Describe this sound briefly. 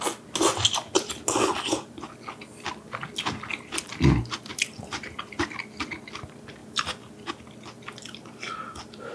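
A person eating pho close to the microphone: chewing with many small wet mouth clicks.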